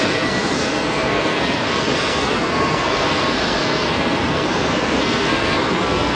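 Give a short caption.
Saab JAS 39 Gripen fighter jets taxiing, their Volvo RM12 turbofan engines running at taxi power with a steady rushing noise and a high whine.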